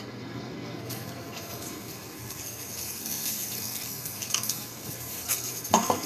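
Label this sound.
spatula in pan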